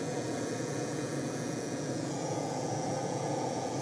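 Bernzomatic handheld propane torch burning steadily, its flame held on fire-starter cubes and lump charcoal to light them: an even, unbroken rushing hiss.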